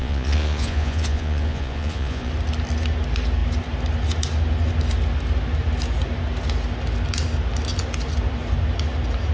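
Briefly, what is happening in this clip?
Colored origami paper crinkling and creasing as it is folded by hand, with scattered small crisp clicks, over a steady low hum.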